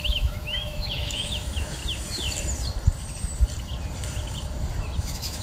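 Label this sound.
birds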